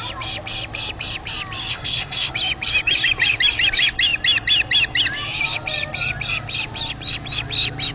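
Ospreys calling: a fast, even series of high chirps, about five a second, that grows louder in the middle and stops shortly before the end.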